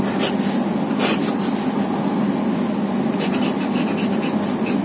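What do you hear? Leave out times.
Staedtler Initium Metallum fountain pen nib moving across paper, writing cursive in quick, faint, irregular strokes.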